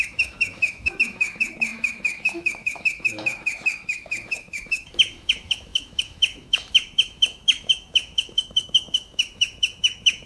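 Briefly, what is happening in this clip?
Guinea pig chirping.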